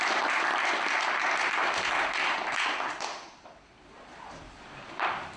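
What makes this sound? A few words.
applause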